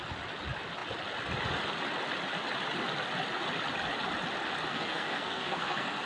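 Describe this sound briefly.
A shallow rocky stream running over stones.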